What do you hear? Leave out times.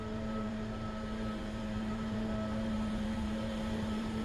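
Steady mechanical drone at one constant pitch, with a low rumble under it.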